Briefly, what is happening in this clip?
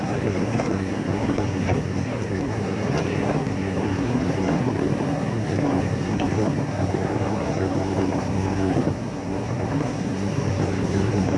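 Jet boat engine running with a steady drone, with wind buffeting the microphone.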